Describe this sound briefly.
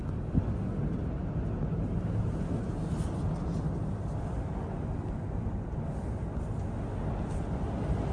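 Steady mechanical hum and hiss of cable car station machinery, with two low held tones.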